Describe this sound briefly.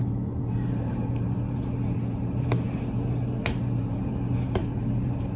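Fingernails picking and scratching at the edge of a roll of clear packing tape, hunting for the loose end: faint scratchy ticks throughout.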